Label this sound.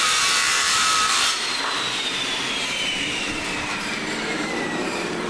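power tool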